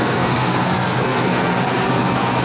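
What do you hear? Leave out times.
Snack food extruder production line running: a steady low motor hum under an even whir of machinery, unchanging.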